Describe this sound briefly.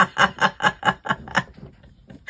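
A woman laughing.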